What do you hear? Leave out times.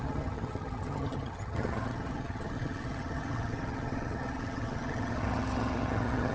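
Yamaha XT 660Z Ténéré's single-cylinder engine running steadily under way.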